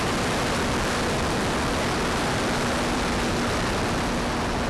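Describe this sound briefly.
Loud wind rush and the hum of a model plane's motor and propeller, picked up by a keychain camera riding on the plane in flight.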